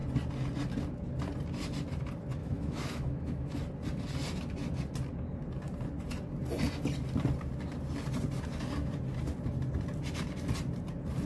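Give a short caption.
A cardboard shipping box being handled and opened: cardboard rubbing and scraping, with irregular knocks and crinkles of the flaps and packing tape.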